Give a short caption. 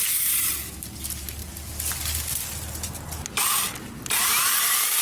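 Mensela 8-inch cordless mini chainsaw running in bursts, its chain cutting through shrub stems and small branches.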